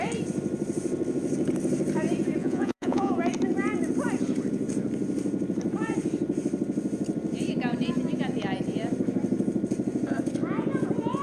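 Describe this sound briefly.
Indistinct high voices, children's among them, calling and chattering over a steady low drone.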